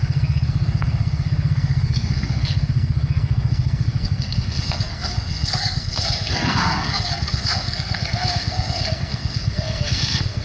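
A motorcycle engine idling with a steady, fast low pulse. From about six seconds in, fainter higher sounds come and go over it.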